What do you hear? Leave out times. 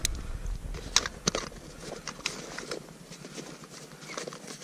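Rattling, clicking handling noise as a small striped bass is lifted from the water by the line and held over a plastic kayak, with its lure jangling.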